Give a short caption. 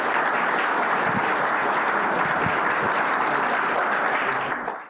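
Audience applauding steadily.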